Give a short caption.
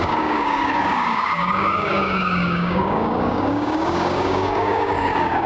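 Dodge Charger Hellcat V8 revving hard and falling back over and over while its rear tyres spin and squeal through burnouts and donuts.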